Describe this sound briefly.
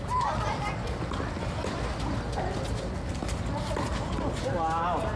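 Tennis ball hit by rackets and bouncing on a hard court during a doubles rally.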